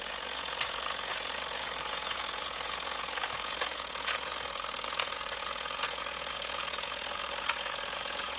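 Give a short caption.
The timer of a Milton Bradley Numbers Up game running with a steady mechanical buzz during a countdown. Plastic pegs click now and then as they are pushed into the board's holes.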